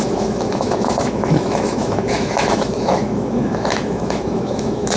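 A foil-lined paper ration pouch being handled and torn open by hand: faint crinkling with a few short, sharp crackles.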